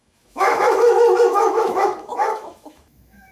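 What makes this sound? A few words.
pet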